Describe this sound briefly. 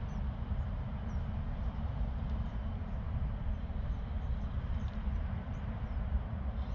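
Wind buffeting the microphone: a steady low rumble that swells and dips, with faint short high chirps repeating in the background.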